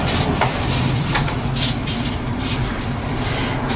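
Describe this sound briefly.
Sharpie permanent markers scratching and squeaking across paper in short strokes as two people write quickly, over a low steady hum.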